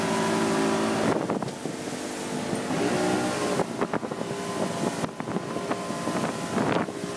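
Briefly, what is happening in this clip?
Johnson 150 outboard motor running the boat at speed.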